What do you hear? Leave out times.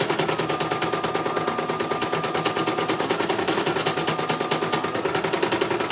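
CNY E900 portable computerized embroidery machine stitching a design.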